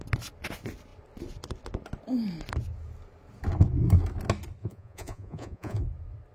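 Handling noise from a phone held in the hand: irregular clicks, taps and rubbing close to its microphone, with a few low thumps about three and a half seconds in.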